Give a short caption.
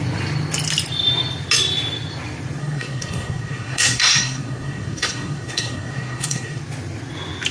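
Steel ladle clinking and scraping against a metal cooking pan and a ceramic bowl as thick soup is ladled out, with a few sharp clinks.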